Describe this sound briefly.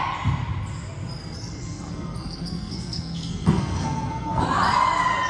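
Volleyball play on a hard gym court.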